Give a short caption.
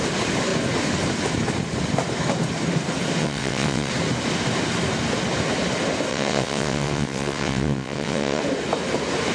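Moving train hauled by the DSB MY 1101 NOHAB diesel-electric locomotive, heard from a coach window: steady rumble of the wheels on the track.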